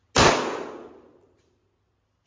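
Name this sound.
pistol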